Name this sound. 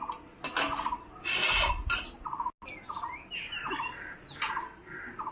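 bird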